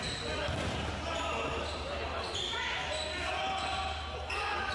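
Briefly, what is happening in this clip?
Indoor youth basketball game in a gym: the ball bouncing on the hardwood and knocking among players, with indistinct shouting from players and spectators over a steady low hum.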